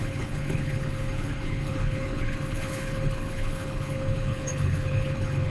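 John Deere 6140M tractor running steadily under load while pulling a disc plough, heard from inside the cab: a constant low engine drone with one steady high tone above it.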